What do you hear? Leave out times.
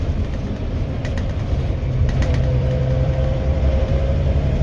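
Volvo B9TL double-decker bus's six-cylinder diesel engine heard from the upper deck while driving, worked hard: a deep hum that steps up and down through the gear changes, with a faint rising transmission whine.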